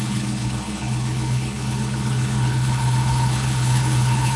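Dodge Charger Hellcat's supercharged 6.2-litre HEMI V8 idling steadily, with a faint high whine that grows clearer about three seconds in. It runs smoothly with no knocks, a sign that the engine came through running out of oil undamaged.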